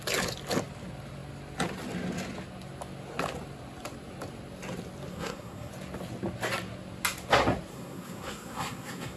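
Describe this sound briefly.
Latex rubber mold being peeled and worked off a cast statue: irregular rubbing and scraping of rubber against the rough casting, with scattered knocks as the statue is handled and turned on a plywood board. A steady low hum runs underneath.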